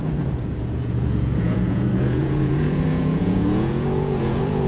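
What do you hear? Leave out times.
Small-block V8 engine of a dirt modified race car heard from its cockpit, running hard as the car laps. The pitch climbs and falls over and over as the driver gets on the throttle and lifts.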